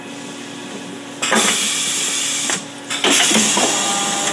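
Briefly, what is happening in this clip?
Kase Equipment heat transfer pail labeler running through its cycle: sharp clacks from its air cylinders and moving parts come at uneven intervals over a steady machine hum with held tones.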